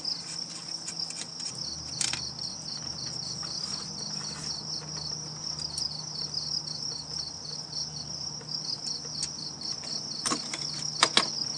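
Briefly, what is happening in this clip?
Insects trilling steadily in a fast, high pulsing chorus, broken by a few sharp clicks of hand tools on engine parts.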